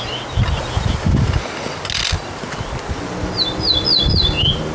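Male ortolan bunting singing: the end of one phrase at the very start, then a full phrase about four seconds in, four quick repeated high notes each sliding down, closing on a lower slurred note. A short burst of noise about two seconds in is the loudest sound, with low rumbling in between.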